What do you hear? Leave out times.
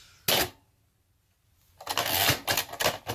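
Singer Professional T-62 manual typewriter, a rebadged Royal Safari, being typed on in irregular bursts. A quick run of four light clicks comes first.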